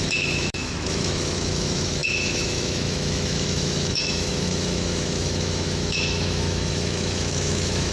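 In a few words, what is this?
hammer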